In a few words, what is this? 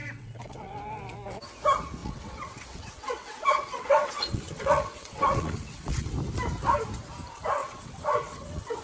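chicken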